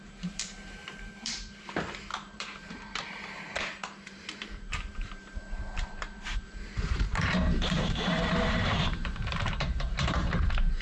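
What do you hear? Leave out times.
Scattered light clicks and knocks.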